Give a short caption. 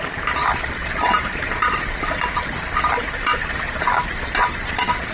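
A pot of soup boiling over a wood fire, a steady bubbling hiss.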